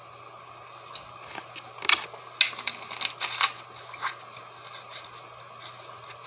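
Drinking from a large plastic soda bottle, followed by an irregular run of sharp clicks and crackles as the plastic bottle is handled and lowered, over a steady low hum.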